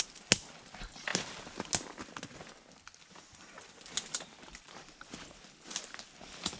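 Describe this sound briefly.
Footsteps on dry leaves and twigs in woodland: faint, irregular crackles and snaps.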